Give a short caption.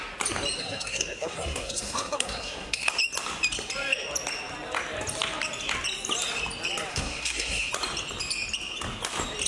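Badminton hall sound with several courts in play: racket strikes on shuttlecocks, sneaker squeaks on the court floor and players' voices, ringing in the large hall.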